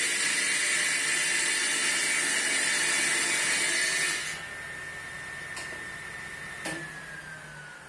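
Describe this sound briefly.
Table saw running.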